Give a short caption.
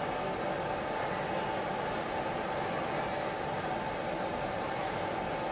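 Steady restaurant room noise: an even rushing hum with no distinct events.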